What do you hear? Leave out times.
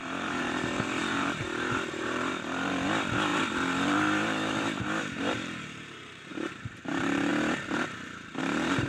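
Kawasaki dirt bike engine revving up and down as it is ridden over a rough trail, with clatter and knocks from the bike hitting bumps.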